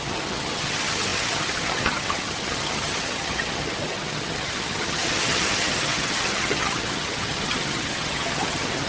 stormy late afternoon, small pier, wind blows through reed, coot calls
the city, the country & me: june 13, 2015
Workum, Netherlands, 13 June 2015